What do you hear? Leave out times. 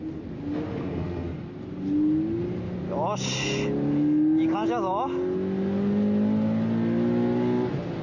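Toyota 86's flat-four engine heard from inside the cabin, revving up and dropping back again and again as the car accelerates and shifts through the gears, over steady road noise.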